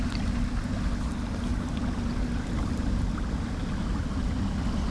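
Steady, loud low rumble with a few faint ticks over it.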